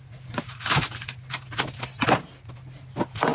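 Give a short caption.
Chef's knife slicing courgette and spring onions, the blade knocking on a plastic cutting board in quick, uneven strokes.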